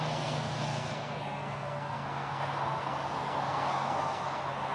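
Highway traffic noise: a semi truck passing and moving away, its low engine drone dropping slightly in pitch over steady tyre-on-road noise.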